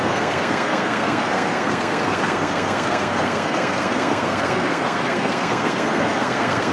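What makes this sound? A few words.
rain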